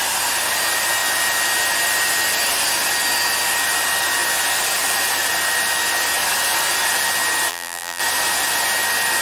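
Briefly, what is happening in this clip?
Handheld hair dryer switched on.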